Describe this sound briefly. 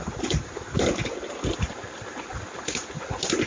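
Wheels of a ride-on 7.5-inch gauge miniature train clicking and clattering irregularly over rail joints and track work as it rolls along, over a low rumble.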